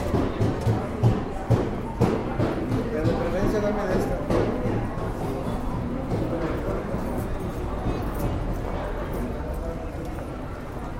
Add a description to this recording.
Walking around the market, tianguis and plaza Jardín Allende. It was a Tuesday, day that the tianguis is working together to the market that works every day. There are many businesses like a tortilla, butcher, fruit shops, and also clothes, stamen, dolls stands, and people. And much more. I made this recording on February 18th, 2020, at 2:38 p.m. I used a Tascam DR-05X with its built-in microphones and a Tascam WS-11 windshield. Original Recording: Type: Stereo, Paseando por el mercado, tianguis y plaza de Jardín Allende. Fue un martes, día en que el tianguis está trabajando junto al mercado que está todos los días. Hay muchos negocios como tortillería, carnicería, frutería, y también puestos de ropa, de muñecas, de estambre y mucha gente. Y mucho más. Esta grabación la hice el 18 de febrero 2020 a las 14:38 horas.